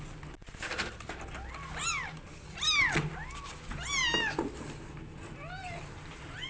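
Young kittens mewing for milk at bottle feeding: about five short, high mews that rise and fall in pitch. A sudden loud noise comes about half a second in, before the mews.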